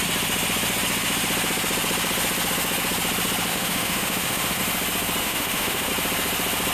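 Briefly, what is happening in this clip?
Large vertical band saw resawing acacia planks: the motor and blade run steadily with the rasp of the cut, growing a little louder at about three points as the blade bites harder into the wood.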